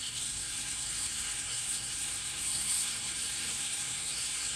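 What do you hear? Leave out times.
Sea scallops searing in melted butter in a cast-iron skillet on medium-high heat, giving a steady sizzle.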